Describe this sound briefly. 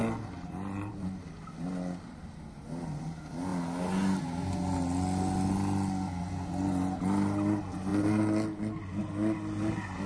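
Competition car's engine revving hard, rising and falling in pitch again and again as it is driven flat out through tight turns, with tyres squealing and skidding on the asphalt.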